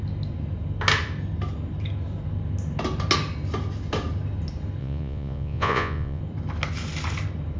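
Pieces of a broken dry clay block clicking and tapping against each other and a plastic plate as they are handled, a few sharp knocks in all. About seven seconds in comes a short scraping rustle.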